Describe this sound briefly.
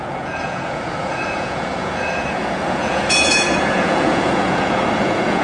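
An ex-Duisburg DÜWAG articulated tram rolling past on its rails.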